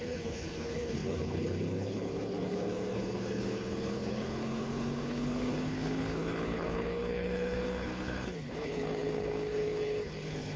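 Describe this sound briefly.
Yamaha R1's crossplane inline-four engine heard onboard, pulling away and accelerating onto the track: the engine note climbs in pitch through each gear and falls back with the throttle, with about six sharp breaks at the upshifts and throttle lifts.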